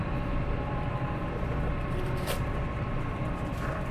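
Steady grocery-store background hum with faint steady tones running through it, and one sharp click about two and a half seconds in.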